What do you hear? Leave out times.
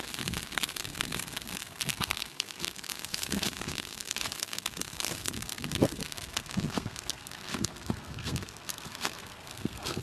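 Dry grass and brush burning with a dense crackle while a fire hose sprays water onto the flames, hissing and pattering on the vegetation.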